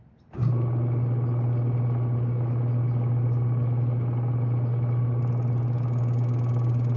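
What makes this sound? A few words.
drum sander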